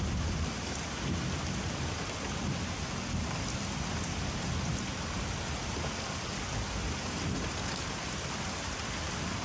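Steady rain falling in a thunderstorm, with a clap of thunder right at the start that rumbles on for about a second before fading into the rain.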